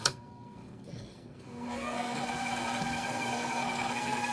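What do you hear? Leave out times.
Small electric motor of a line-spooling machine winding braided line onto a conventional fishing reel.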